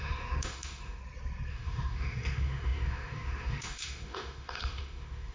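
Low, steady rumble of a car idling, heard from inside the cabin, with a few sharp clicks about half a second in and several more around three and a half to four and a half seconds in.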